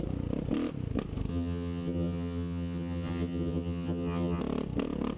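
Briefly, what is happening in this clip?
Kawasaki KX450F dirt bike's single-cylinder four-stroke engine running under throttle, its pitch rising and falling as it rides a rocky trail. Frequent sharp knocks and clatter come from the bike bouncing over rocks.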